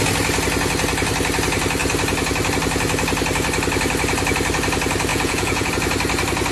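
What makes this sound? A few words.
boat engine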